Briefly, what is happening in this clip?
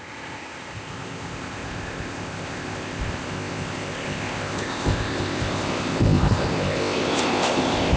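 Electric floor fan running.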